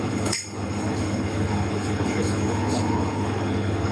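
Steady low hum and room noise, with one sharp click about half a second in.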